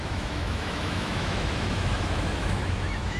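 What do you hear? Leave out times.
Surf washing onto the beach with wind rumbling on the microphone.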